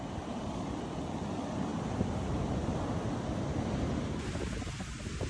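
Ocean surf washing ashore, with wind buffeting the microphone as a low rumble. The sound shifts slightly about four seconds in.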